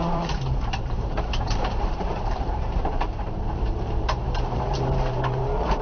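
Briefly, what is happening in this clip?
Nissan Micra rally car's engine heard from inside the cabin at full stage pace, revving up and dropping back again and again as it changes gear, over a constant rumble of road and tyre noise.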